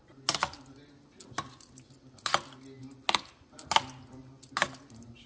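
Metal spoon clinking against a stainless steel bowl while stirring water into curd rice: about six sharp clicks, roughly one a second, over a faint steady low hum.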